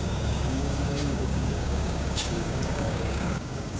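A steady low rumble with faint voices behind it. The rumble drops away suddenly near the end.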